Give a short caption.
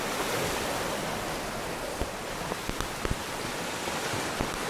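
Sea water lapping and wind buffeting the microphone on an outrigger canoe.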